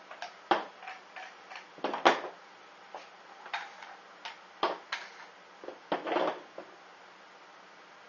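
PVC compression-coupling parts being unscrewed and set down on a hard tabletop: irregular plastic clicks and knocks, the loudest about two seconds in, with a few short scraping rustles.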